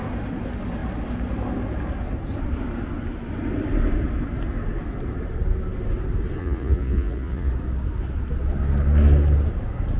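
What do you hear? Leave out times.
Outdoor ambience on a riverside footpath: a steady low rumble of distant engines.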